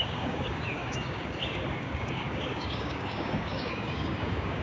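Several short, high, falling bird chirps over a steady outdoor rumble.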